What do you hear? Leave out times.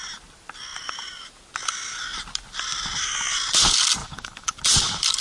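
Carrion crows cawing in a run of harsh calls.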